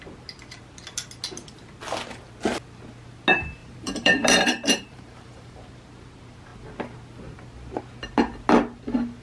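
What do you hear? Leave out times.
A ceramic plate clinks as it is handled and unwrapped. Later a kitchen knife slices tofu, tomato and chicken breast on a wooden cutting board.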